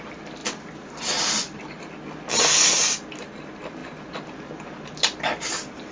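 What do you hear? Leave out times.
A man slurping instant curry stir-fried noodles off chopsticks in several short hissing pulls.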